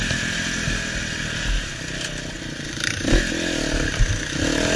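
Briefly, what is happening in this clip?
KTM 250 EXC two-stroke dirt bike engine ridden hard on sand, its pitch climbing in long pulls and falling back as the throttle is shut and reopened.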